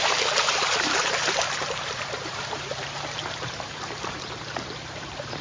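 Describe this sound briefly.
Water rushing along a small ditch-like channel.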